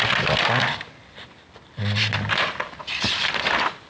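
Sheets of paper rustling and sliding as they are handled and leafed through, in two bursts, with a short hummed voice sound about two seconds in.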